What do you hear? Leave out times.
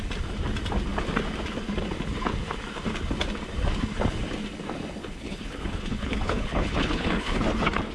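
Mountain bike riding down a rocky dirt singletrack: tyres rolling and crunching over dirt and stones under a continuous low rumble, with the bike rattling and knocking over the rough ground.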